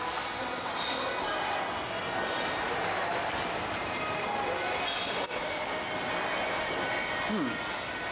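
Restaurant dining-room hubbub: indistinct voices with dishes and cutlery clinking now and then, one sharp clink about five seconds in. Near the end a man gives a short closed-mouth 'mm' of approval while eating.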